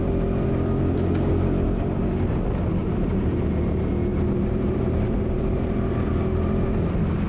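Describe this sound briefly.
Go-kart engine running at speed, heard close up from the kart itself, its pitch rising and falling with the throttle through the corners.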